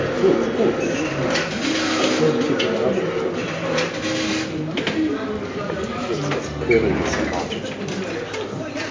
A medieval town giving shelter to bypassers seeking a decent coffee. The quality of the coffee found is highly above their expectations.